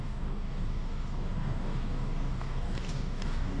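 A motor vehicle engine idling with a steady low rumble, and a few light clicks about three seconds in.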